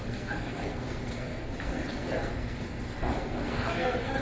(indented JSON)
{
  "title": "Xizhi Station, New Taipei City - soundwalk",
  "date": "2012-11-04 07:05:00",
  "latitude": "25.07",
  "longitude": "121.66",
  "altitude": "15",
  "timezone": "Asia/Taipei"
}